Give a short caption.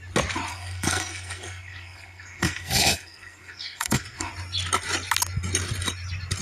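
Small hand hoe chopping into hard, dry soil around the base of a cassava plant.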